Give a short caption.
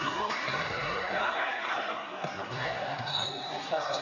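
A basketball dribbling on a hardwood gym floor, with repeated short bounces under shouting players' and spectators' voices that echo in a large gym.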